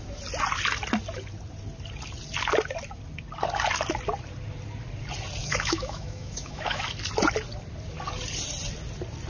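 Shallow rice-field water splashing and sloshing in a series of irregular bursts as a fishing net is moved through it, with two sharper splashes about one and three seconds in.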